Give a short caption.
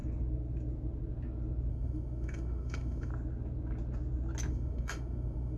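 Small clicks and taps from handling a stairlift control board and its wires on a workbench, over a steady low hum.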